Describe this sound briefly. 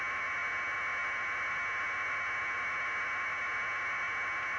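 Steady, unchanging hiss of static on the audio track, with no other sound.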